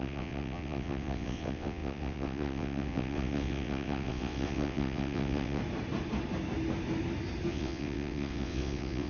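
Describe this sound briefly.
A train running along the track: a steady rumble that grows gradually louder.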